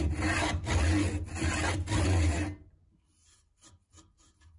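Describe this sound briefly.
Hand saw cutting into a beech handle.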